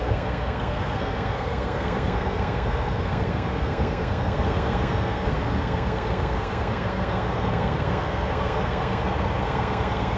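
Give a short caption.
SU4210 diesel locomotive's engine running and growing steadily louder as it pulls away with a passenger train.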